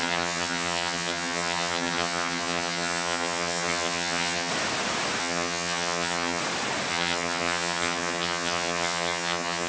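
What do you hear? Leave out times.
Muddy floodwater of a swollen river rushing past in a steady, unbroken torrent.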